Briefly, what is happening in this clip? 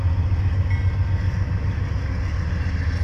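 Freight train's diesel locomotives approaching and passing a grade crossing.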